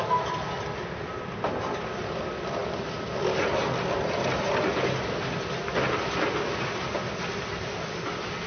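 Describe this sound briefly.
Demolition excavator working a reinforced-concrete building: irregular cracking, crunching and clattering of breaking concrete and falling debris over a steady mechanical rumble.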